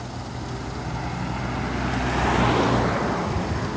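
Manual car's engine running at low revs while the clutch is eased to its bite point to creep forward, a steady low hum. A rushing noise swells and fades about two and a half seconds in.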